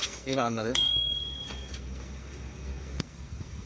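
A few spoken words, then a sharp metallic click about a second in with a brief high ring that dies away, over a steady low rumble; a faint second click comes near the end.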